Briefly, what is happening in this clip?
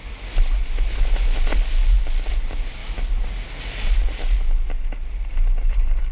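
Wind buffeting the microphone of a camera riding on a downhill mountain bike at speed, with knocks and rattles from the bike over the rough dirt track.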